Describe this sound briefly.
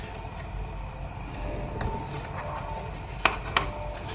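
Needle and thread being worked through toilet-roll cardboard: small clicks, scratches and rustles of card being handled.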